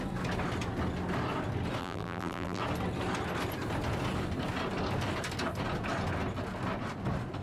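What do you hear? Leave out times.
A 1912 electric tram running along its track, heard from inside its wooden cab: a steady low hum under continuous rattling and clicking of the car body and fittings.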